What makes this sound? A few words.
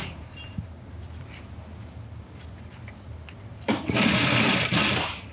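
sewing machine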